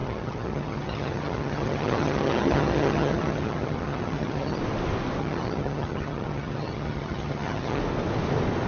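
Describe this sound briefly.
Ocean surf.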